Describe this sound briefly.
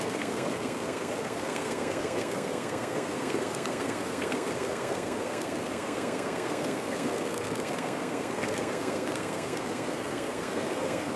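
A fast-flowing river rushing over rocks: a steady, even roar of water with small splashes flecked through it.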